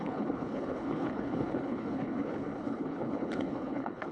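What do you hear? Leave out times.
Steady road and engine noise of a car driving, heard from inside the cabin through a dashboard camera.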